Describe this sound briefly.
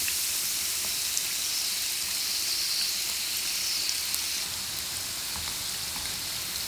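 Breaded mozzarella corn dogs deep-frying in hot oil.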